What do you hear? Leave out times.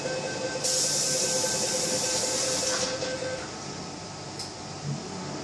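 MTR M-Train door-closing sequence from inside the car.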